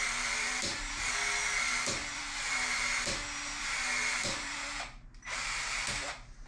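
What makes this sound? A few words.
power tool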